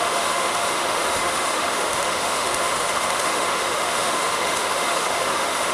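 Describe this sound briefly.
Home-movie film projector running steadily, its mechanism giving a constant whir.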